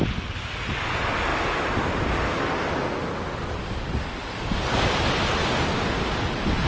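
Rough, storm-driven surf breaking and washing on a rocky shore, a continuous noise that swells and ebbs. Wind buffets the microphone with an uneven low rumble.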